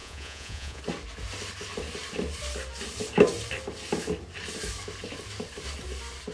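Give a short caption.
A paper towel rubbing around the inside of a stainless steel mixing bowl, spreading oil to grease it. Uneven scrubbing with a few knocks against the bowl.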